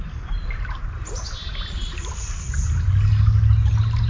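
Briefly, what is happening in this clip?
Songbirds chirping and singing over the sounds of a kayak being paddled: soft trickling and splashing of water off the paddle.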